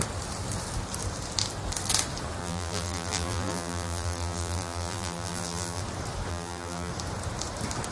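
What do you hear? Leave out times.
Meat frying in hot oil in an aluminium pot, sizzling with many small crackles while a metal slotted spoon stirs it. Late on, a louder hiss surges as water is poured onto the hot meat.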